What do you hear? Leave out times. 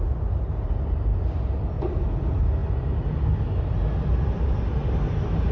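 Subway train rumbling into the station, a loud low rumble that grows slightly louder as it approaches.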